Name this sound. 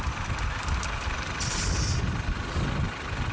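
truck engine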